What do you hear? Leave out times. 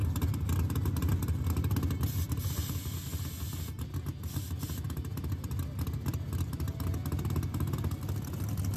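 Chevy Nova no-prep drag car's engine at high revs through a smoky burnout, rough and loud.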